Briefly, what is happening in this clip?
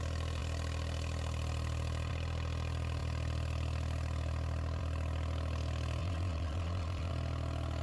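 New Holland 5620 65 hp tractor's diesel engine running steadily under load while pulling tillage implements in the field.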